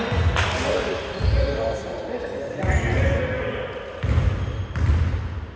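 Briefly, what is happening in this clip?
Basketball dribbled on a hardwood gym floor, with repeated thumping bounces, sneaker squeaks and players calling out to each other, all echoing in a large sports hall.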